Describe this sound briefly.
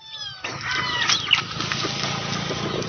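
Chickens clucking and calling, with a rooster crowing, in short separate calls.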